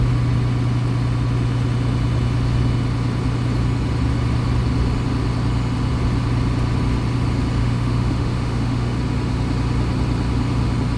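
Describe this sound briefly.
Diesel engine of a 2015 MAN A20 Lion's City Ü city bus idling steadily while the bus stands still, heard from inside the passenger cabin as a deep, even hum with a faint higher whine.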